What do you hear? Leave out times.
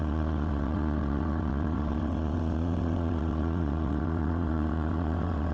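Small outboard motor on an inflatable PVC boat running at a steady, unchanging speed as the boat moves.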